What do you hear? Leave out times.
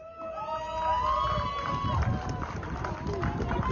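Several voices shouting and calling out across a rugby pitch, drawn-out overlapping calls, with low rumbling underneath.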